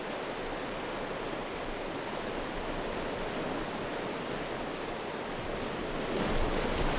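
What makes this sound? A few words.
ocean waves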